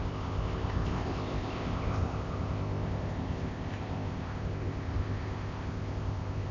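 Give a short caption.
Kawasaki Ninja 650's parallel-twin engine idling with a steady low rumble.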